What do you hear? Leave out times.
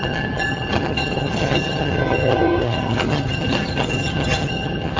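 A pair of EMD GP20 diesel locomotives running close by, their low engine drone growing louder.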